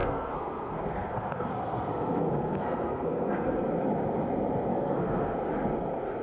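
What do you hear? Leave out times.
Churning whitewater rapids rushing and splashing around a slalom boat, heard from right on the boat, with a few sharper splashes.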